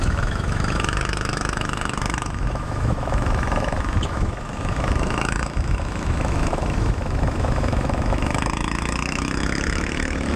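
Small motor scooter's engine running as it rides slowly through traffic, over a steady low rumble of wind and road noise. The engine note rises as it speeds up near the end.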